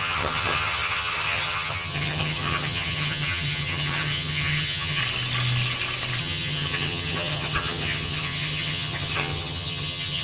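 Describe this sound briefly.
Pork frying with a steady crackling sizzle, a low hum coming and going, and a couple of light clicks.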